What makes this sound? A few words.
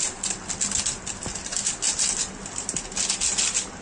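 spoon in pan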